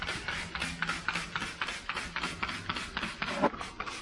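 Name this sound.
spray bottle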